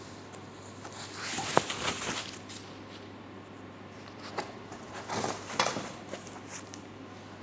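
Rustling of a large white packing sheet being handled in an opened cardboard box, in two spells of a second or so with a sharp light knock in each.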